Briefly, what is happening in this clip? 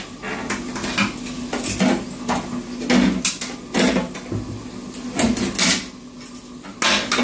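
Irregular plastic clicks, knocks and rattles as hands work the parts inside a Geberit concealed cistern's flush-plate opening, some sharp and loud, over a faint steady low hum.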